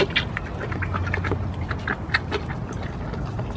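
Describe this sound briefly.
Goats crunching and chewing carrot pieces close to the microphone: irregular sharp crunches.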